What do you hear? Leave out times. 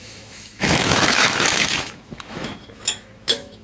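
Clear plastic bag crinkling as a bagged plush toy is handled, in two spells.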